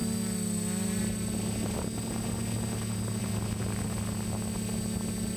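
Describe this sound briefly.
DJI F450 quadcopter's brushless motors and propellers running with a loud, steady whir, heard close up from a camera mounted on the airframe.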